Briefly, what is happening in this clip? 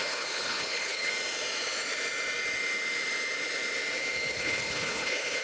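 BaByliss hand-held hair dryer running steadily on hot, blowing onto plastic wrap to heat-shrink it around a sneaker: a constant loud rush of air with a steady high motor whine.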